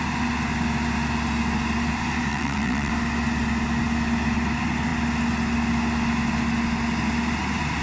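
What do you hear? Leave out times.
JCB 205 tracked excavator's diesel engine running steadily under load, with a steady whine, as the machine crawls up onto a flatbed truck.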